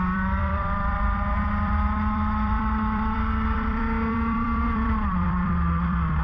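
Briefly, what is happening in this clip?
Racing kart engine at full throttle, heard close up. Its pitch climbs steadily along the straight.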